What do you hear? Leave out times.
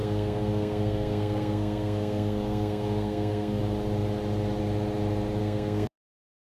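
Engine-driven inflator fan running steadily at a constant speed, blowing cold air into a hot-air balloon envelope during inflation.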